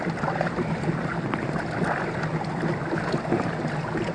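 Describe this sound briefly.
Floodwater sloshing and splashing: a steady rush of water noise dotted with many small splashes, over a low steady hum.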